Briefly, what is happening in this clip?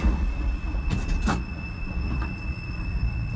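Tram running on its rails: a steady low rumble with scattered sharp clicks.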